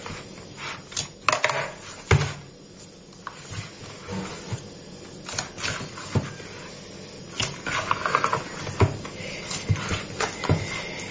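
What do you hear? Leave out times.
Hands kneading and pressing oat-flour dough in a plastic bowl: irregular knocks and thumps as the dough is worked.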